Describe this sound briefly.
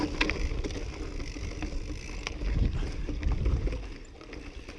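Mountain bike ridden fast down a dirt forest trail.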